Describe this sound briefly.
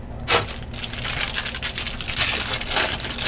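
A 2020 Panini Select football hanger box being torn open and its cellophane-wrapped pack of cards pulled out and unwrapped: cardboard tearing and plastic wrapper crinkling.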